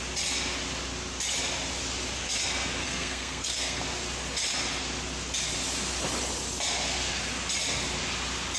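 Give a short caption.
Spray foam gun spraying closed-cell foam.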